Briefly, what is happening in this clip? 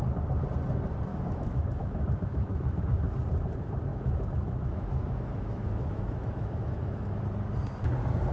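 Steady road and engine rumble inside the cab of a Toyota Tacoma pickup at highway speed, towing a travel trailer.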